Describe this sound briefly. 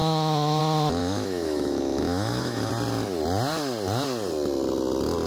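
Two-stroke petrol chainsaw cutting through a log at high revs, its engine pitch dipping and rising again several times.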